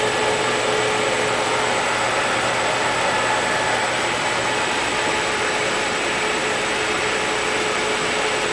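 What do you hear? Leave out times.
Steady background hiss with faint, steady hum tones: room tone with no distinct events.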